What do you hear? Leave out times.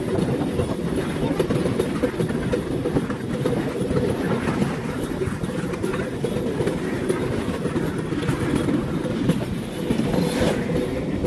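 A bamboo train (norry) riding along its narrow-gauge track: a steady low rumble with the clatter of its wheels on the rails.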